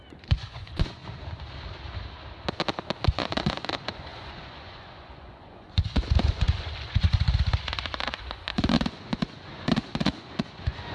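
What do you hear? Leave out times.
Aerial fireworks shells bursting.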